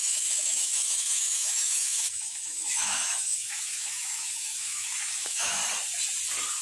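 Acid draining from an upturned lead-acid car battery into a plastic crate, a faint trickling and splashing under a steady hiss that drops away sharply about two seconds in.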